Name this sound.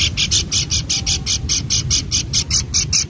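babbler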